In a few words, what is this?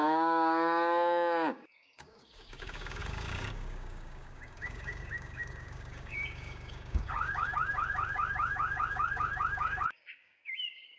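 cow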